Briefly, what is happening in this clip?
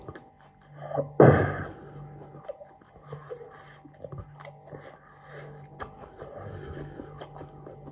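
Close-up chewing and crunching of battered fish and chips: many short crisp crunches and wet mouth sounds.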